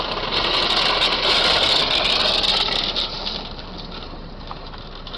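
Drift trike's hard plastic rear wheels sliding and rolling on asphalt as it goes past, a loud steady hiss that fades about three seconds in.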